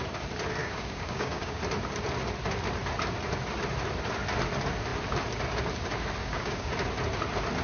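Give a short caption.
Heavy rain falling steadily on a street, a dense even hiss with many small drop ticks.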